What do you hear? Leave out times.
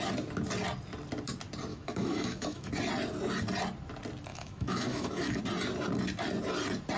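Steel ladle stirring sabudana kheer in an aluminium pot, scraping along the bottom and sides with an uneven rubbing sound and a few sharp clinks against the metal.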